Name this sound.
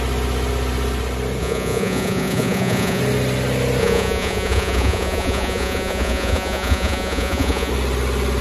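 diesel engine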